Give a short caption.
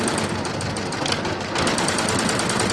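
Multi-needle computerized embroidery machine running, its needles stitching in a fast, even mechanical rhythm.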